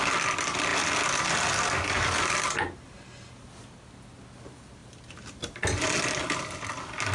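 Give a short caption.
Hand-cranked drum carder turning as it cards wool, its wire-toothed drums running through the fibre.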